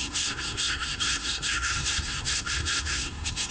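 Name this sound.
toothbrush scrubbing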